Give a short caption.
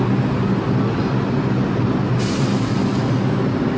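New York City subway R142 train standing in the station and pulling out, with a steady low drone from its motors and equipment.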